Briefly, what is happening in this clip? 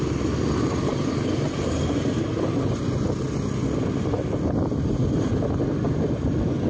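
Steady wind rush and road noise from riding in open traffic, with motorcycle engines running.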